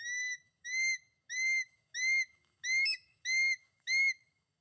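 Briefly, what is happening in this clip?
An eagle calling.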